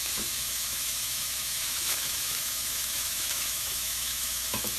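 Sliced pork belly sizzling steadily as it fries in a frying pan.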